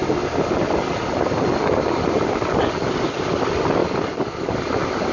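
Wind buffeting the microphone of a moving rider, a steady rushing rumble with no break.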